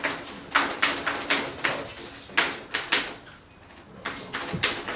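Chalk tapping and scraping on a blackboard as a formula is written: quick runs of short, sharp strokes with brief gaps, easing off a little after three seconds in and picking up again about a second later.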